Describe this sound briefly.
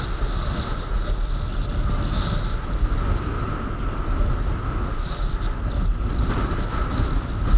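Wind buffeting an action camera's microphone over rough sea, with waves washing around a stand-up paddleboard.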